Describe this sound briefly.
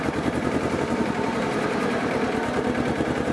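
Fiat 215 tractor's two-cylinder prechamber diesel engine running as the tractor is driven, with a steady rapid firing beat.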